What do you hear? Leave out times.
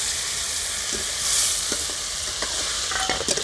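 Onion and spices frying with a steady sizzle in a metal kadai over a wood fire, while a flat spatula stirs them, scraping and knocking against the pan.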